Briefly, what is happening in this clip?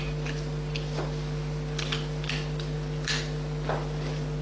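Laptop at the lectern being worked by hand: scattered light clicks and taps at irregular intervals.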